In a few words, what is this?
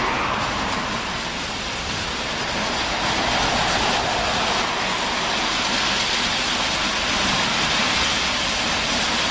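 freight train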